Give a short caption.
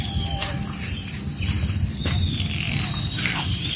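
Insects droning in one steady high-pitched tone, with scattered footsteps and rustling in dry undergrowth and a low rumble underneath.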